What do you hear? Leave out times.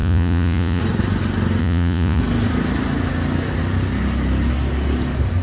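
Road traffic: a steady low engine rumble.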